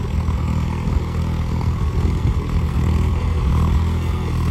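Tractor's diesel engine running steadily with an even low hum.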